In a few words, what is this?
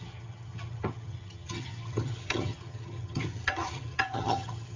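spoon stirring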